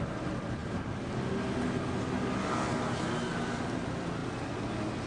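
Steady low rumble of a canal tour boat's engine running.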